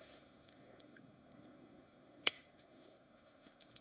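Sharp plastic snap about two and a half seconds in, as the plastic frame around a Fluke 83 multimeter's LCD unit pops free of a locking tab, with faint ticks and rustles of gloved fingers handling the plastic parts.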